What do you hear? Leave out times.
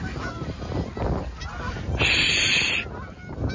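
A flock of Canada geese honking in scattered calls as they take off and fly away.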